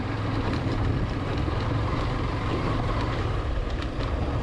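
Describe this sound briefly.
Motorcycle engine running steadily at low road speed over a rough dirt road, with a few faint clicks.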